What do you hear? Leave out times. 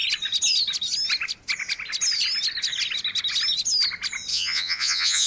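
Small songbirds chirping and trilling without a break: rapid high notes with repeated falling sweeps. It is a masteran lure-call recording for small birds, the kind used to draw in wild birds and to teach caged songbirds.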